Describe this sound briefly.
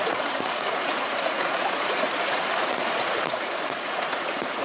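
Rushing floodwater heard in a run of separate clips: a swollen river in high flow.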